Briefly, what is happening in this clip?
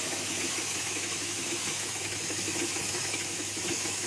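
Automatic magnetic-core clip assembling machine running: its vibratory bowl feeders keep up a steady low hum and a dense, even rattling hiss of small steel parts moving in the bowls, along with the machine's pneumatic stations.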